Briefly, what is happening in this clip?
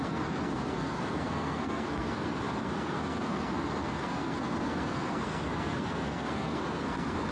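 River water rushing steadily over rocks and through rapids, with a few faint clicks.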